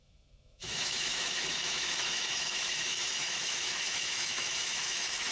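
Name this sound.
game feeder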